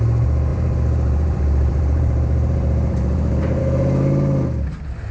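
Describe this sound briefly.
Pickup truck engine revving hard under load during a tow-strap pull of a truck stuck in sand.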